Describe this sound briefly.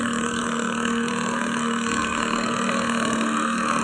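Small two-stroke engine of a backpack power blower running steadily as it blows granular fertilizer out through its long spout over the rice. It grows gradually louder as it comes closer.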